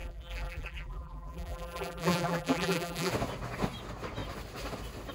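Penned poultry giving faint, short calls. About two seconds in comes a louder burst of scuffling and rustling that lasts under two seconds.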